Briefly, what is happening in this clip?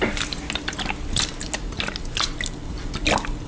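Irregular small clicks and crackles of a plastic trigger spray bottle being handled and tilted close to the microphone, faint and scattered with no steady rhythm.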